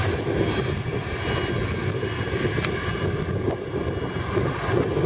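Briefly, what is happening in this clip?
Cessna Citation 560XL XLS+ twin turbofan engines running at low taxi power: a steady rumble with a faint, even whine over it.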